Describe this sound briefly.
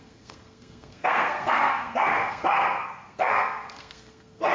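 A pug barking again and again in quick runs of three to six sharp barks with short pauses between.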